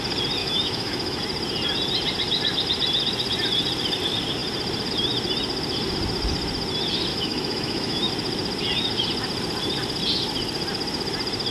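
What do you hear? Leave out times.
Wild birds calling at a watering hole: many short, high chirps throughout.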